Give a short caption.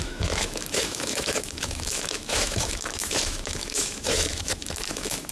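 Foam-bead slime (floam) in a clear glue base being kneaded, pressed and stretched by hand: a steady run of small, irregular crackles and sticky pops as the beads and trapped air shift.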